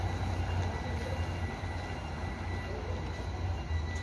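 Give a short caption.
Scania K420 rear-engined coach pulling away and turning.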